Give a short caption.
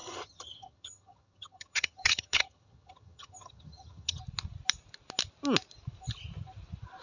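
Small rice-field crab shells being cracked and snapped apart by hand, many sharp clicks.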